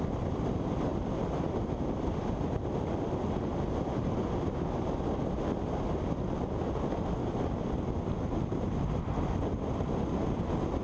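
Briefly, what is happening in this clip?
Steady wind noise rushing over the camera microphone of a motorcycle at motorway speed, mixed with road and traffic noise.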